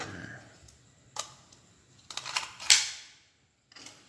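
Plastic spring airsoft pistol being handled: a rustle, a single sharp click, then a quick run of clicks that ends in a loud sharp snap about three seconds in.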